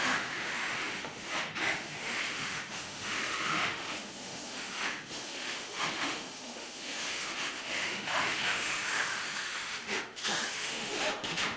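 Steel plastering trowel scraping across fresh lime plaster (shikkui) on a wall in long, repeated strokes, with brief breaks between strokes, as the finish coat is pressed flat.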